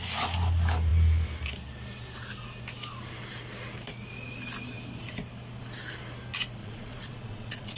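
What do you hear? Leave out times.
Yu-Gi-Oh trading cards being handled.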